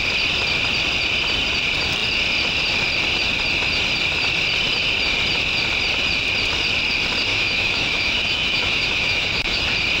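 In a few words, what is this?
insects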